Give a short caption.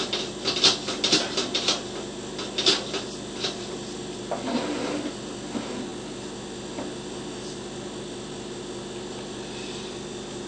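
Sewer inspection camera's push cable being pulled back out of a drain line.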